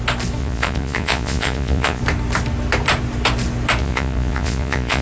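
Air hockey rally: the plastic puck is struck by mallets and cracks off the table rails in quick sharp clicks, about four a second, over the steady hum of the table's air blower.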